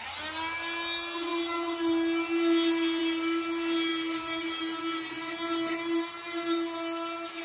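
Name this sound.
oscillating multi-tool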